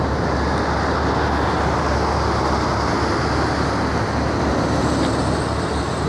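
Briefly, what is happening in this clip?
Steady low rumble and hiss of outdoor background noise, with no single event standing out.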